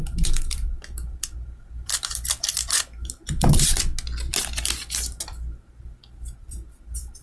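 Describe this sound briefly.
Weiss Schwarz trading cards being flicked through and laid onto piles.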